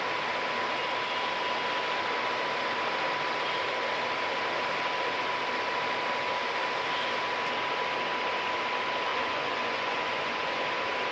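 Spinning 3D hologram LED fan display, its rotor blades giving a steady, even whoosh with a thin, steady whine running through it.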